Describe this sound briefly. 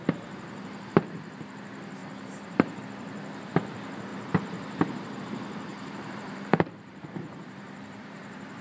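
Aerial fireworks shells bursting.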